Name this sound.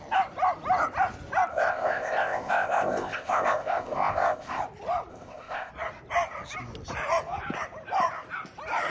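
dog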